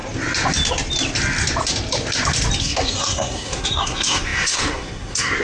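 Chickens clucking, mixed with many short, high chirps and clicks.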